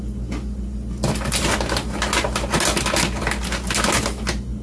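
Crunching of small pretzels being chewed, a rapid run of crisp crunches from about a second in until shortly before the end.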